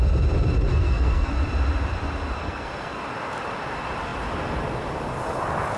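A deep, low rumble swelling in at the start and fading over about three seconds, then a steady airy, wind-like noise.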